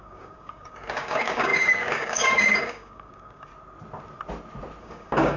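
Wooden hand-crank coffee grinder being cranked: a dense, rapid metallic rattle for about two seconds. About five seconds in, a single knock as the wooden grinder is set down on a table.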